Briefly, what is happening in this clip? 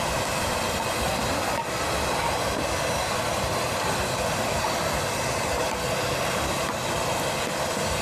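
Battered squid deep-frying in hot oil in a large steel wok: a steady sizzle with scattered crackles and pops.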